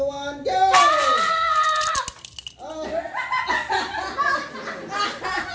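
Children's voices: a long, high-pitched squeal about a second in, followed by laughter.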